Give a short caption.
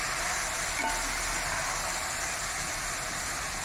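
Soaked basmati rice with green peas frying in oil in a pressure cooker pan, a steady sizzle as it is stirred with a steel spoon.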